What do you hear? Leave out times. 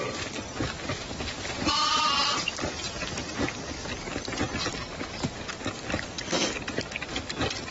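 Lambs bleating.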